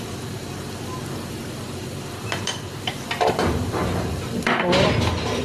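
A spoon clinking against a container and knocking on the pan as salt is spooned in. A few sharp clicks come about halfway through, then a cluster of knocks, with one loudest knock near the end and brief rattling after it.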